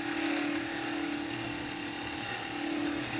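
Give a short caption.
Wood lathe running while a parting tool, held flat to cut with its full face, cuts into a spinning spindle of soft wood with a steady scraping hiss.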